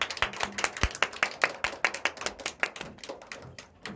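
Applause from a small audience, the separate claps distinct and packed close together, several a second.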